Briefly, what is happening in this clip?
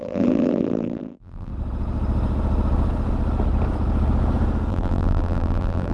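Honda Africa Twin parallel-twin motorcycle engine accelerating in two short bursts of rising pitch.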